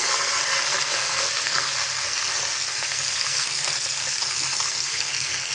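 Cauliflower florets sizzling steadily in hot oil in a kadhai, just added for frying.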